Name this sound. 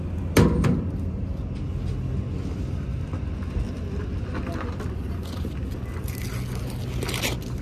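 aluminium foil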